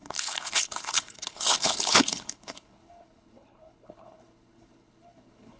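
Hockey card pack wrapper torn open and crinkled in the hands for about two and a half seconds, then only faint small handling sounds.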